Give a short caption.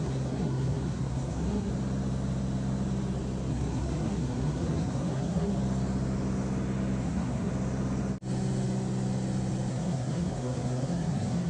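Cessna 172's piston engine and propeller droning steadily in flight, heard inside the cabin.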